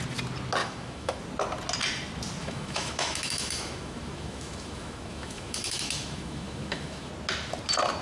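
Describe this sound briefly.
Ratcheting torque wrench clicking as spark plugs are tightened down, in short quick runs of clicks and single clicks spread through.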